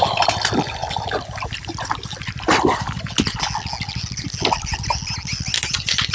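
A hooked fish splashing in the water, with scattered sharp knocks and rustles; the strokes come thicker and louder near the end as it is hauled out onto the bank.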